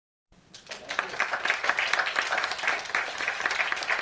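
An audience applauding: a dense, even patter of many hands clapping that cuts in abruptly about half a second in.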